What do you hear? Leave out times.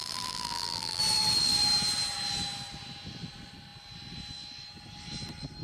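Freewing Messerschmitt Me 262 RC jet's twin electric ducted fans whining in flight, the pitch wandering up and down with throttle and passes.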